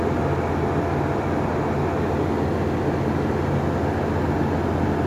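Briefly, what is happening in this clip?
Lanson style 4 fan with a triangle-bladed propeller running at its turbo speed, a steady rush of air over a motor hum.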